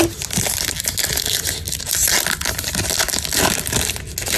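The plastic wrapper of a 2022 Topps baseball card pack being crinkled and torn open by hand: irregular crackling, with the loudest rips a little over two seconds in and again about three and a half seconds in.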